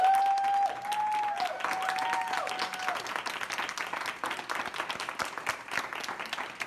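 Audience applauding steadily. A few high, held calls rise over the clapping in the first three seconds.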